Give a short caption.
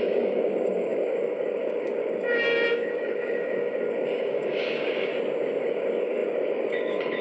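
Sound system of a Lionel Legacy NW2 diesel switcher model playing a steady diesel engine sound as the locomotive rolls on the track.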